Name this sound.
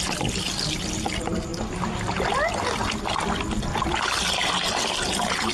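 water splashing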